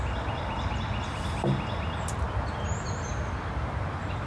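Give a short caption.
Open-air ambience with a steady low rumble, and birds chirping in short repeated phrases throughout.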